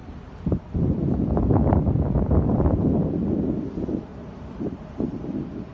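Wind buffeting the microphone: an uneven low rumble in gusts, heaviest from about one to three seconds in.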